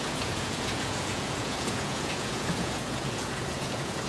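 Steady rain falling, an even hiss throughout, with a few faint snips of scissors cutting cardboard.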